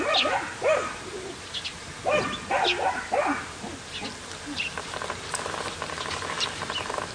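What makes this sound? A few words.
animal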